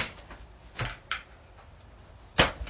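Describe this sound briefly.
Cabinet doors and drawers under a sink being opened and shut.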